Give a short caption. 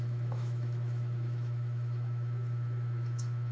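Close-up mukbang eating sounds: wet squishing, chewing and lip-smacking with scattered sharp clicks as kinilaw and rice are eaten by hand. A steady low hum runs underneath and is the loudest sound.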